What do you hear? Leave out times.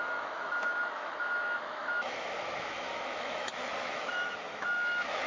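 Snow groomer's reversing alarm beeping over and over above the running engine, as the machine works back and forth pushing snow.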